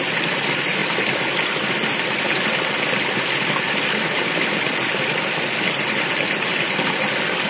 Water gently flowing in the brook.
brook, creek, flowing, liquid, relaxing, river, stream, water